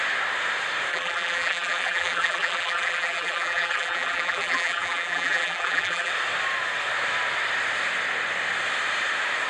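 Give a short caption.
Small steam saddle-tank locomotive standing with its safety valves blowing off: a loud, steady hiss of escaping steam, the sign that the boiler is at full pressure.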